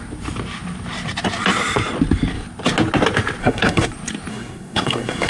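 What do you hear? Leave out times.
Plastic door-sill trim plate of a car interior being pried up and lifted out by hand: irregular clusters of clicks, snaps and rattles as its clips let go and the panel is worked free.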